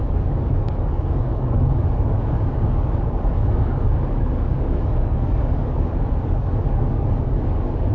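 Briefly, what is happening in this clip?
Steady low rumble of a car driving, heard from inside the cabin: engine and road noise.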